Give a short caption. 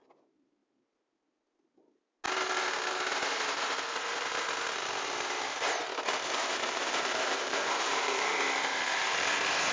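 Electric jigsaw cutting through a flattened PVC pipe.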